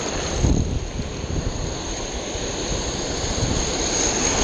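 Ocean surf breaking and washing right around the microphone at the waterline, in uneven surges, with wind rumbling on the microphone.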